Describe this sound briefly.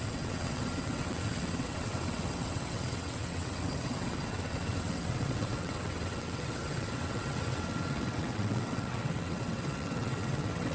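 Erickson S-64 Air-Crane heavy-lift helicopter running steadily: a high, even turbine whine over the low beat of the rotor.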